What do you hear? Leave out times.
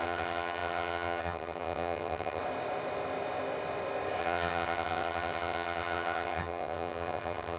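Bitmain Antminer S19j Pro bitcoin miner's cooling fans running at full speed, muffled inside a closed, insulated food-cooler box. The sound is a steady fan rush.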